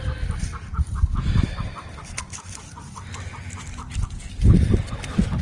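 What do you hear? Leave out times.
Domestic turkeys calling.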